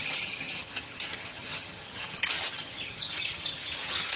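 A few brief, faint rustles of a bunch of leafy red amaranth stalks being handled, over otherwise quiet surroundings.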